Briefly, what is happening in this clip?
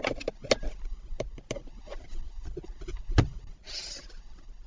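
Hands handling a car's interior trim: a series of sharp plastic clicks and knocks from the centre armrest lid and the storage bin under it.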